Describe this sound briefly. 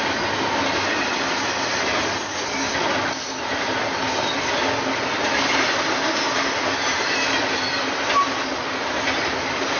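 Double-stack container freight cars rolling past: a steady rumble of steel wheels on rail, with a run of clicking as the wheels cross rail joints.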